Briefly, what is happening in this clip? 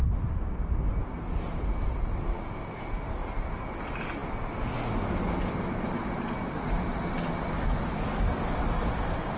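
Steady city street traffic noise.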